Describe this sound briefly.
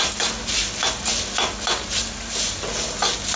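A steel spatula scraping and knocking against a metal kadai as flattened rice (chuda) is stirred and fried in hot oil, over a steady sizzle.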